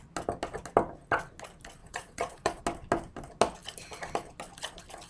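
A table knife stirring thick brownie batter in a ceramic mug, its blade clicking and scraping irregularly against the mug's sides several times a second.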